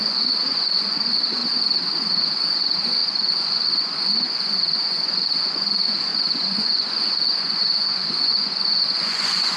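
Crickets trilling in a steady, high-pitched chorus, with a faint hiss of outdoor background noise beneath.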